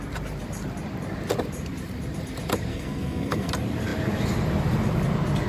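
A Ford Fiesta's rubber intake hose is worked off and its plastic MAF sensor housing is lifted out, giving four or five sharp plastic clicks and knocks. Underneath runs a steady low rumble that grows louder over the last couple of seconds.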